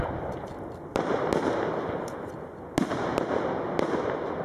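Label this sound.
fireworks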